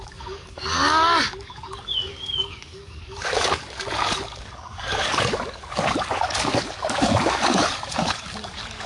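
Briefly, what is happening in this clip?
Irregular splashing and sloshing in shallow muddy water as a person wades through it and handles fish. There are a few short vocal sounds.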